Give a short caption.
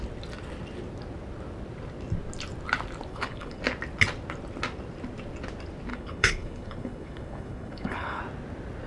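Close-miked chewing and crunching of crisp food, most likely forkfuls of shredded green papaya salad.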